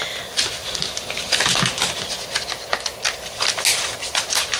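Plastic packaging pouch crinkling and crackling in the hands as it is picked up and its sealed top is picked at to open it, a quick irregular run of small crackles.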